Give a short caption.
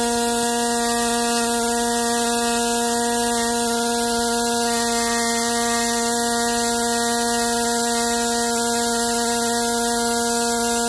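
Handheld vibrating engraving tool buzzing steadily as its tip chips away rock over a fossil leaf.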